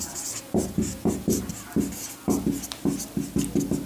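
Marker pen writing on a whiteboard: an irregular run of short, quick strokes as letters are written out.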